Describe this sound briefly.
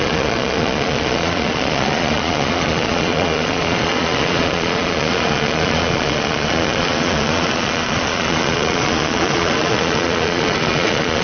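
Construction-site machinery running.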